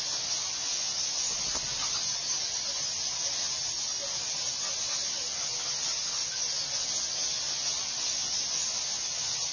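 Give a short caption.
A large colony of bats, its massed high squeaks blending into a steady high-pitched hiss that swells slightly now and then.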